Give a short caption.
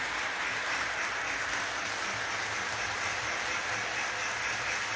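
Model steam locomotive and its freight cars running on three-rail track.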